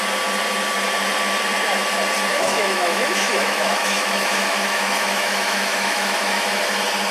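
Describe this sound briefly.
Steady mechanical hum of a petrol-station fuel dispenser pumping petrol.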